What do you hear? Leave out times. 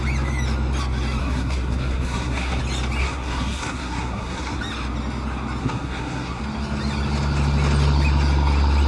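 VAB wheeled armoured personnel carrier driving over rough ground.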